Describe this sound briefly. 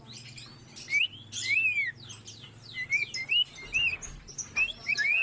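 Adult and baby cockatiels chirping: many short chirps that rise and fall.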